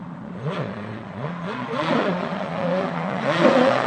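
ATV engine revving up and easing off several times, its pitch rising and falling, growing louder as the quad comes closer.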